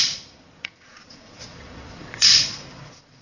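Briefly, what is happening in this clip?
Three sharp metallic snaps from a Stoeger Cougar 9 mm pistol's action being worked by hand.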